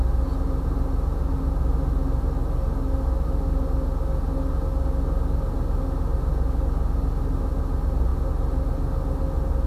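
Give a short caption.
GE Genesis diesel locomotive idling at a standstill: a steady low rumble with a held hum.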